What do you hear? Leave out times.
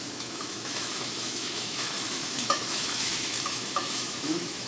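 Chicken breast sizzling in a stainless steel skillet.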